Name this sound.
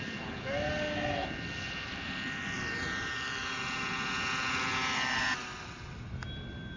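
model airplane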